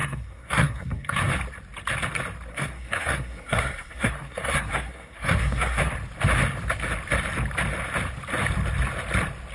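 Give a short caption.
Water splashing and slapping irregularly against the bow of a Sunfish sailing dinghy's fiberglass hull as it sails through chop.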